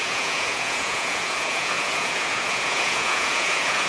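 Monsoon rain falling steadily on corrugated metal roofs: a dense, even hiss with no let-up.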